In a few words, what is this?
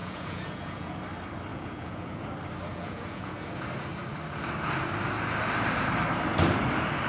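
bus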